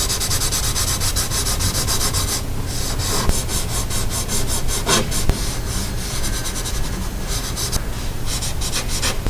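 Charcoal on drawing paper: fingers rubbing and a charcoal stick stroking the sheet in rapid, repeated scratchy strokes, with a short pause about two and a half seconds in.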